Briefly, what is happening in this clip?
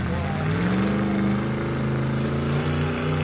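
Full-size demolition derby cars' engines revving hard over and over, the pitch climbing and falling as the cars accelerate, back up and go again.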